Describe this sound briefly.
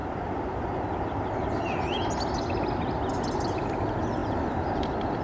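Steady distant roar of an Airbus A330's jet engines as the airliner rolls out along the runway just after touchdown. Small birds chirp a few times over it.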